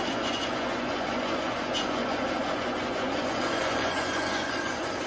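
Bandsaw running and cutting freehand through a blank of fruit-tree wood, trimming its rough edges off. A steady, even cutting noise.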